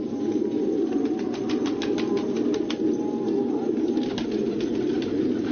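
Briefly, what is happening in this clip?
A flock of fancy pigeons cooing together in a steady low murmur.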